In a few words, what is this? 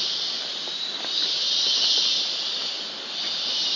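cicada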